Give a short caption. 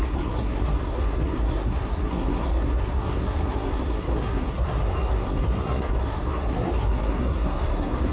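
Corsica Ferries car ferry's engines running as the ship manoeuvres in the harbour.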